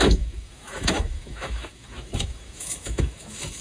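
A few faint, short knocks and rustles, the strongest just after the start and the rest spaced out, ending with a closet door being opened.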